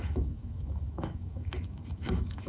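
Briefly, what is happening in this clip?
Small plastic minifigure parts being handled and pressed together, with light rustling and a few sharp plastic clicks.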